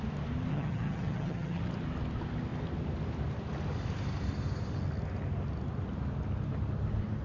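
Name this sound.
boat engine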